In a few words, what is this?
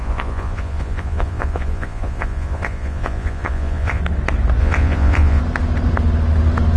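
clicks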